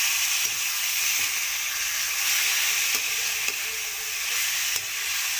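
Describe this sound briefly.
Raw chicken pieces and garlic sizzling in hot oil in a steel wok.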